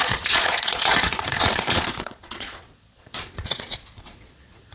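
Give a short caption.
Foil booster pack of Yu-Gi-Oh! trading cards torn open by hand.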